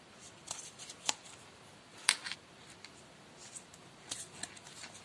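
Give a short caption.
Hand-stitching leather with two needles: scattered small clicks and short rasps as the needles and thread are pushed and drawn through a leather loop wrapped around a metal buckle ring.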